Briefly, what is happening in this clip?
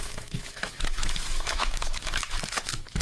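Foil trading-card pack crinkling and crackling under hands handling it, a dense run of small crackles and clicks.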